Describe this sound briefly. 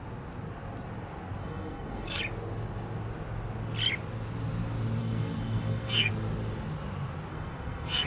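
Pet budgerigars chirping in their cage.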